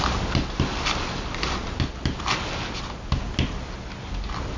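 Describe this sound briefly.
Chest percussion on a bare back.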